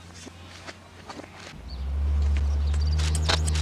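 Soft footsteps on a floor, then a deep, steady low hum comes in about two seconds in and becomes the loudest sound.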